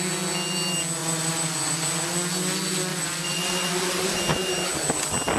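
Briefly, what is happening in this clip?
Quadcopter's electric motors and propellers whining steadily, with a thin high tone on top.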